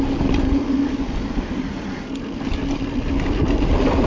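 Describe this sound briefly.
Mountain bike riding down a dirt bike-park trail at speed: wind buffeting the microphone and tyres rumbling over the ground.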